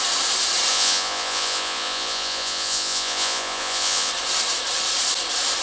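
Aerosol can of Loctite LB 8040 Freeze & Release freeze spray held down in one long, steady hiss, chilling a seized broken bolt so it shrinks and the penetrating lubricant can work in.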